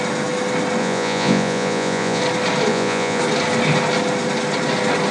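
Stepper motor turning the round turntable of a prototype longan-pitting machine, a steady mechanical hum; a second, slightly lower tone joins about two and a half seconds in, with a few faint clicks.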